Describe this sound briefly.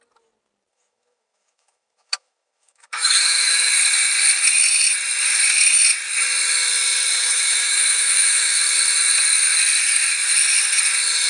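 Benchtop band saw running with a steady whine as it cuts a walnut handle blank.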